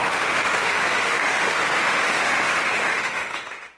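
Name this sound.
applause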